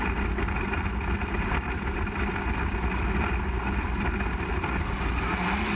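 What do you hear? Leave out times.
A 360 sprint car's 360-cubic-inch V8 engine running hard and steady as the car laps a dirt oval, heard from an onboard camera.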